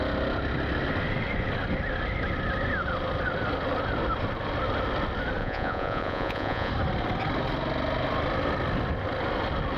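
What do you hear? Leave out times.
Yamaha Factor 150's single-cylinder engine running as the motorcycle rides along, with wind and road noise on the rider's microphone.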